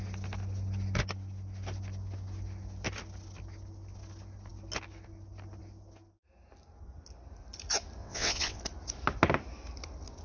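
A steady low hum with light cloth rubbing on cast iron, cutting off suddenly about five and a half seconds in. After a moment of near silence comes a run of sharp, crackling rips: adhesive tape being pulled off the roll and torn.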